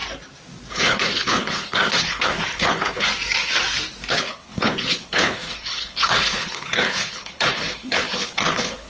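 Scissors cutting through a paper pattern, a steady run of snips about two a second.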